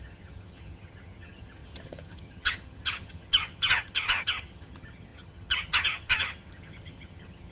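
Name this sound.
bird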